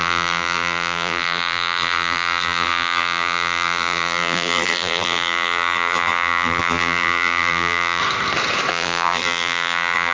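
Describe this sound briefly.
Motorised toy passenger train running round a plastic track, its motor whirring with a light clatter of wheels over the track. It swells louder and fades again several times as the train comes past and moves away.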